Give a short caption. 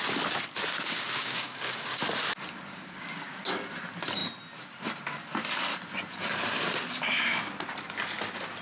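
Trash being rummaged through in a dumpster: items rustling, knocking and clattering in irregular bursts, with a few sharp knocks.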